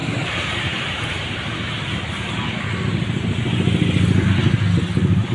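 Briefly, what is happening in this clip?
Motorcycle and road traffic running past, over a steady noisy hiss.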